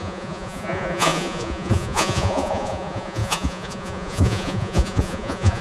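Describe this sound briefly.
A badminton rally.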